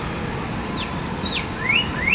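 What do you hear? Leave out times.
Outdoor background sound.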